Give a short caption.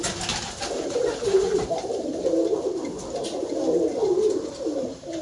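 Several Alföldi-Körösi keringő (Koros tumbler) pigeons cooing, their wavering calls overlapping, with a few faint clicks.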